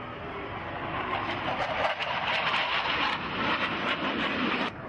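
The twin turbofan engines of a Blue Angels F/A-18 Hornet flying a pass, heard as a loud, rushing jet noise with crackle. It swells about one and a half seconds in, and the higher part cuts off abruptly near the end.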